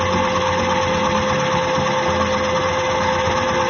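Small DC gear motor driving a crank-and-syringe piston air compressor, running steadily with a constant hum and a steady high tone.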